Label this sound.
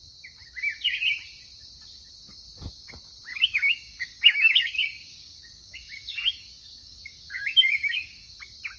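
bulbul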